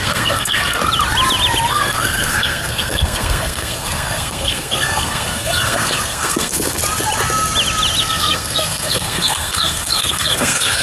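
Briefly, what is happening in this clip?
A brood of newly hatched ducklings peeping: many short, high-pitched cheeps, coming thick and fast through most of the stretch.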